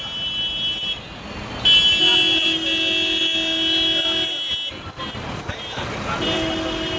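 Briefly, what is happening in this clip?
Horns blaring in long held blasts from a slow-moving convoy of farm tractors, over the low rumble of their diesel engines.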